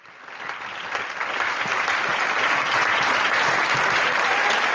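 A dense crackling hiss from a film trailer's soundtrack, fading in after a sudden cut and swelling steadily louder.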